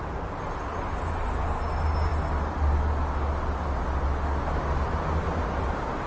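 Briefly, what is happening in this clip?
Busy city street traffic: a steady wash of passing vehicles and engine rumble.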